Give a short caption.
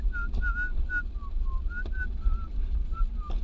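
A person whistling a tune in short, wavering notes, over the steady low rumble of an alpine coaster sled being towed uphill on its metal track, with a few sharp clicks.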